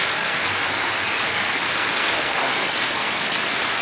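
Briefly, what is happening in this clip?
Steady, even hiss of rain falling, with scattered faint drop ticks.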